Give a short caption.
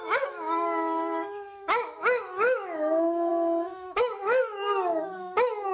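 An English setter howling in long, wavering notes while a woman howls along with it, the two voices rising and falling together.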